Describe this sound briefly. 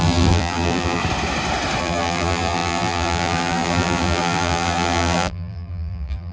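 Gleaner S98 combine harvester running as it makes its first cut into wheat.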